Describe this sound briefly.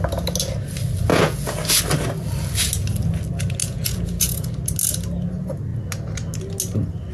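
Small metallic clicks and clinks of a motorcycle carburettor and a small box spanner being handled while the carburettor's main jet is unscrewed.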